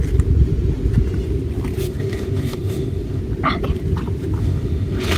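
Wind rumbling on the microphone, a steady low buffeting, with a couple of faint brief handling sounds about two-thirds of the way in and near the end.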